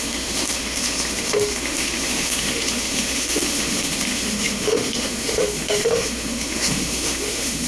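Chicken strips, onion and diced bell peppers sizzling in a hot skillet as a wooden spoon stirs them, a steady frying hiss. A few louder knocks of the spoon on the pan come about one and a half seconds in and again around five to six seconds in.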